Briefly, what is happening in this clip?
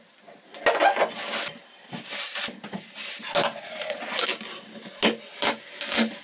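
Hands working at a freshly siliconed tub spout: a faint rustle.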